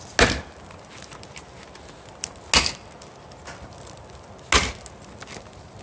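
Hults Bruk Almike hatchet chopping into a large log: sharp whacks about two seconds apart, three and a fourth right at the end. The blade kind of wants to glance off the wood, which the owner puts down to its grind.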